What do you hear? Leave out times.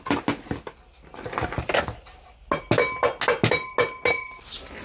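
Steel parts of a chain hoist's gear train and housing clinking and knocking as they are handled and fitted by hand.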